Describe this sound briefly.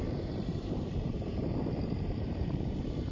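Tractor engine running steadily as it pulls a mounted boom sprayer across the field, mixed with wind buffeting the microphone.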